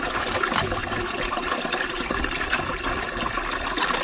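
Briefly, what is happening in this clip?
Water pouring steadily from a pipe into a shallow pool, with hands splashing and swirling tomatoes in a metal bowl of water.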